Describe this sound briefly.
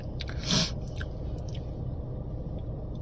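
A man taking one long drink of soda from a glass bottle: faint swallowing and mouth sounds.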